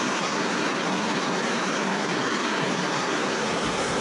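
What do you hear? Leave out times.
Shallow river water rushing steadily over a rocky riffle, an even, unbroken rush of moving water close by.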